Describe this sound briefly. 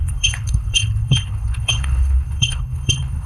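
Keypad beeps of a Sony CMD-Z5 mobile phone as its keys are pressed to scroll the menu.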